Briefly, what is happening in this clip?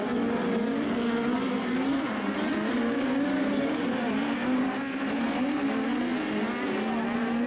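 Several 1600-class autocross buggies racing flat out on a dirt track, their engines revving continuously, pitch rising and falling as they accelerate and lift through the corners.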